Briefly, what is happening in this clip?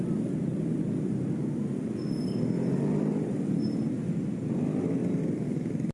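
Loud, steady vehicle rumble close by, with most of its weight low down.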